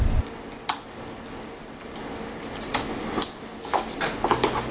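A low hum cuts off a moment in, then laptop keyboard typing: scattered single key clicks that thicken into a quick run of keystrokes near the end.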